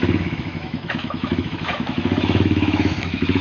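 A small engine running steadily close by, with a rapid, even train of firing pulses.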